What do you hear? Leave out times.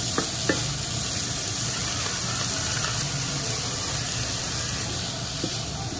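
A kitchen knife knocking on a wooden cutting board as meat is cut, a few uneven strokes.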